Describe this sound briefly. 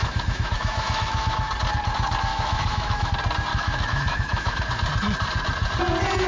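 Small motorcycle engine idling with a fast, even low putter, alongside a steady high thin whine.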